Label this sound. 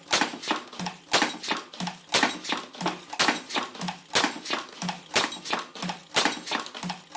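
loading machine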